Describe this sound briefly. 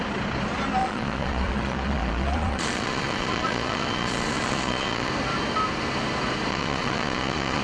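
Fire engine's diesel engine running steadily.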